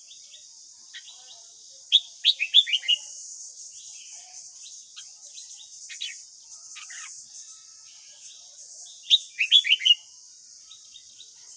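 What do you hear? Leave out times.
Red-whiskered bulbul singing: seven short phrases of quick whistled notes, each falling in pitch, over a steady high hiss.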